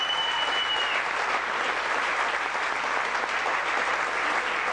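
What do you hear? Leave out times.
Audience in a hall applauding steadily and loudly, a dense, even clapping.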